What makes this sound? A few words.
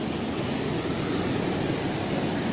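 stream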